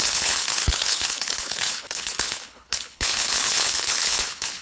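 Ground firework crackling: a dense, rapid stream of small pops over a sizzling hiss, with one louder pop just under a second in. The crackling breaks off briefly about three seconds in, then starts again.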